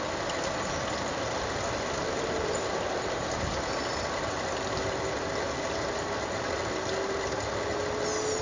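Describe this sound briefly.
Campania International Vintage Bordine Finial cast stone fountain's small jet splashing into its bowl, a continuous even splash of water.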